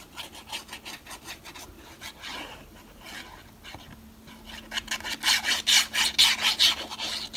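Paper being rubbed by hand: quick back-and-forth strokes pressing a stuck-on piece down onto a card, faint at first and steady from about halfway through.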